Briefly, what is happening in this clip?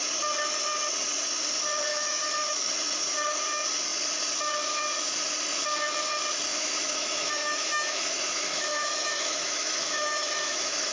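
CNC router spindle running steadily with a high whine as its bit cuts grooves in wood, over a hiss of cutting.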